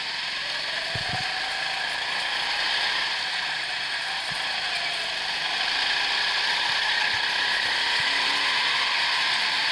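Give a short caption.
Go-kart engine running as heard from an onboard camera, its pitch rising and falling slowly as the kart speeds up along straights and slows for corners.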